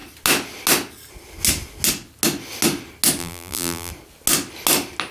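Hand hammer striking a hot 3/8-inch square mild steel bar on an anvil: a dozen or so sharp blows at about two a second, with a slightly longer pause a little past the middle.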